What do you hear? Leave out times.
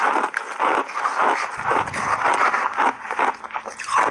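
Refrozen ice chunks coated in matcha tea and milk powder being bitten and chewed, a dense run of irregular crisp crunches and cracks.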